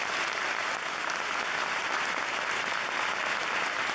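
Audience applauding: many hands clapping in a dense, even stream.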